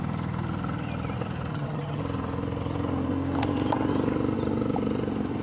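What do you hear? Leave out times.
An engine running with an even low pulsing.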